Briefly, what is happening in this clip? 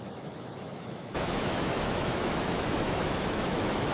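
Floodwater rushing in a torrent through a street: a steady, loud rush of water.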